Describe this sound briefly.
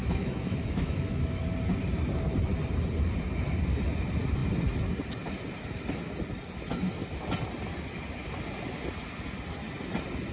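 Passenger coaches rolling past: a steady rumble and clatter of steel wheels on the rails that swells and eases as the bogies go by. A faint squeal comes and goes now and then.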